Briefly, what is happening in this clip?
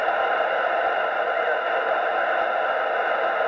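FM radio receiver hissing with loud static on the ISS voice downlink between transmissions.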